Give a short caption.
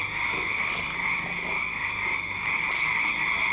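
Chorus of frogs calling at night, a steady, unbroken din.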